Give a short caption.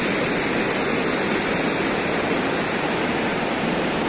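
Steady, even rushing noise of a river flowing below.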